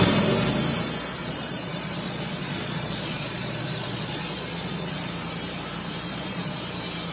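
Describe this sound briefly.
Wood-Mizer LT35 portable bandsaw mill running, its band blade sawing a cedar cant into clapboard siding: a steady engine note under a hiss of cutting.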